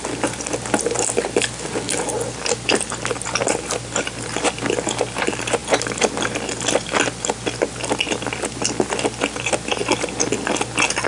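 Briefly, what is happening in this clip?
Close-miked crunching and chewing of toasted sandwich bread filled with mozzarella: crisp bites and chews packed close together.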